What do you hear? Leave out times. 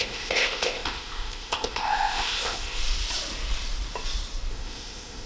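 A metal ladle clinking and scraping in a wide metal pot as fried stuffed bitter melons are spooned into simmering curry gravy.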